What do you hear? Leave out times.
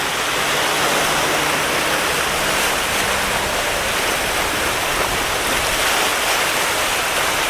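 Vehicles driving through deep standing water on a flooded road: a steady rush of tyres ploughing and splashing through the water.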